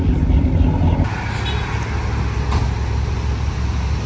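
Dodge Challenger V8 idling with a steady low rumble for just over a second, then an abrupt cut to quieter open-air car and traffic noise with a single sharp click in the middle.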